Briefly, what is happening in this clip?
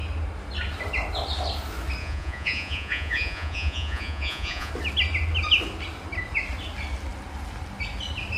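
Ducklings peeping: many short, high chirps in quick succession, over a low steady hum.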